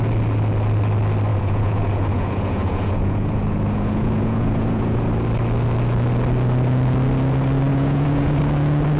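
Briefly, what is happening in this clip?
Car engine heard from inside the cabin, very loud.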